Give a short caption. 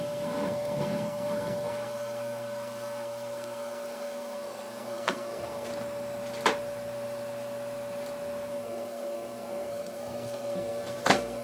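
Hand tools working the bolts of a metal wheel.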